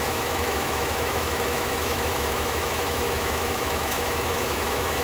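Elmo FP-C Zoom Dual 8mm film projector running steadily, a continuous motor hum and film-transport whir with hiss, with a single sharp click near the end.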